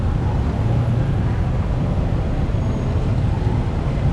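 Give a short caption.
Busy street traffic: motorbikes and cars running, a steady low rumble.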